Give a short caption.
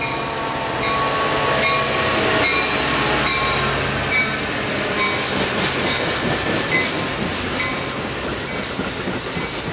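Diesel commuter trains passing and sounding their air horns over rumble and wheel clatter. A horn's pitch falls as a train goes by.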